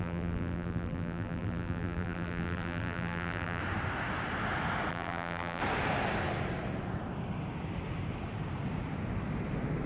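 Wide-body jet airliner's engines roaring past, the hiss building to a peak about halfway through and then falling in pitch as the aircraft goes by.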